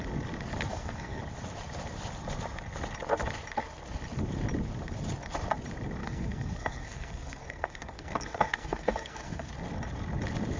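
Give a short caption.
Fat-tyre mountain bike rolling over a dirt trail covered in dry leaves: steady tyre noise with frequent rattles and clicks from the bike over bumps, picked up by a camera mounted on the bike.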